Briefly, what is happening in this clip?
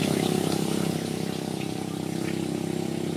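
A motor vehicle passing.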